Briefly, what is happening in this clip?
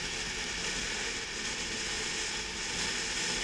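Onboard sound of a racing kart lapping at speed: its engine running continuously with mechanical clatter from the chassis, a steady, noisy din that hardly changes in level.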